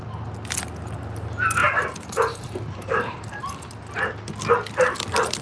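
A dog barking and yipping in a string of short, separate calls, starting about one and a half seconds in.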